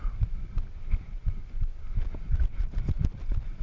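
Mountain bike rolling over a rocky dirt trail: a steady low rumble with frequent irregular knocks and rattles as the wheels hit rocks and the bike jolts.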